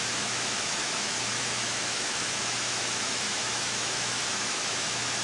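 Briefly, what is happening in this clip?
Steady, loud hiss of a running plastic pelletizing line's fans and blower, with a faint low hum beneath.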